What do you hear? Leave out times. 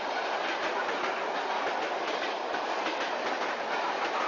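Kyiv metro train heard from inside the car while running at speed: a steady rolling noise of wheels on rails, with faint regular clicks over the rail joints.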